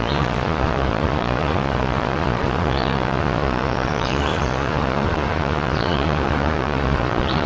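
Outdoor ambience: short, high bird chirps every second or two over a steady background hiss.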